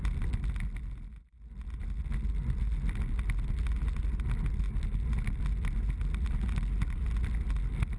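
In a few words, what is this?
wind noise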